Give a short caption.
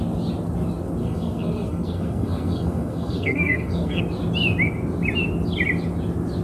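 Small birds chirping in quick, repeated short calls, over the steady low hum of honey bees flying around an open hive.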